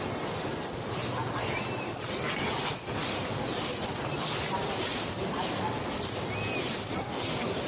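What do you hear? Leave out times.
A bird calling over and over.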